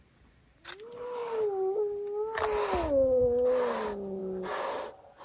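A cat's long, drawn-out yowl lasting about four seconds, its pitch wavering and then sliding lower toward the end, with breathy noise mixed in. It is a cat's defensive call at a dog nosing close to it. A short breathy burst follows just before the end.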